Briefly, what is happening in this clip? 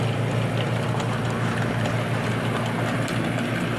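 HO-scale model train rolling slowly along the track: a steady crackle of small clicks from the wheels on the rails over a constant low hum.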